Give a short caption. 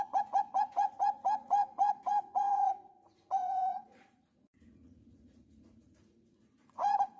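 Zebra dove (Thai 'perkutut bangkok' strain) singing.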